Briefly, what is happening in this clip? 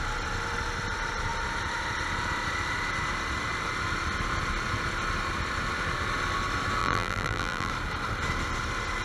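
Several go-kart engines running together on a race track, their high-pitched notes overlapping and rising and falling as the karts speed up and slow down.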